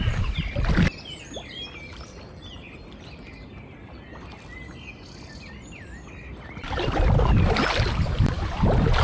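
Small songbirds chirping and twittering in woodland during a quieter stretch. Before and after it come loud rushes of wind on the microphone mixed with kayak paddling noise: one about half a second in that cuts off suddenly, and one that comes back near the end.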